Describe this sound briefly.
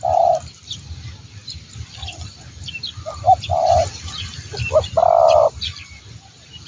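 Spotted doves cooing.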